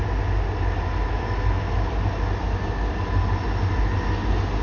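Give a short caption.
Canadian Pacific diesel freight locomotive running as it approaches with a train of hopper cars, a steady engine rumble under a whine.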